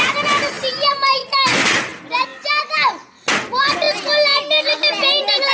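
A boy talking fast and loudly in a high voice, excited and at times shouting. Sharp knocks come at the very start and again about three and a half seconds in.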